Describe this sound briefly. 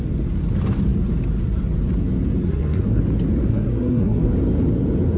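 Jet airliner landing, heard from inside the passenger cabin.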